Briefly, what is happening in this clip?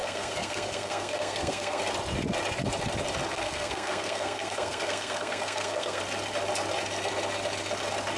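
Steady electrical drone of a microwave oven transformer driving a fluorescent tube, with a vacuum cleaner motor wired in series as its ballast, running slowly under the load.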